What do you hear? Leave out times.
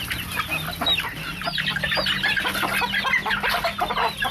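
A flock of young half-blood Asil chickens clucking and calling over one another as they crowd in to feed.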